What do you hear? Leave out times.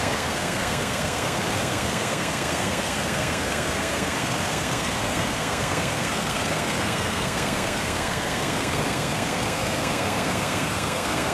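Waterfall cascading over rock ledges at a cave mouth: a loud, steady rush of falling water.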